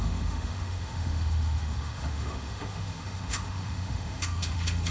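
A socket ratchet clicks as a bench-vice mounting bolt is tightened: a single click a little past halfway, then a quick run of about five clicks near the end. Under it runs a steady low rumble, the loudest sound throughout.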